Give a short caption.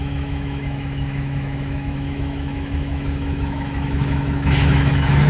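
Alexander Dennis Enviro200 XLB bus engine running steadily at idle.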